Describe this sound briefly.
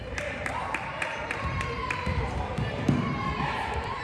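Basketball game in a gym: a basketball bouncing on the hardwood court, sneakers squeaking now and then, and voices of players and spectators echoing in the hall.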